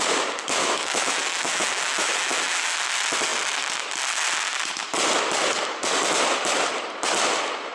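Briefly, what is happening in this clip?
Aerial fireworks display.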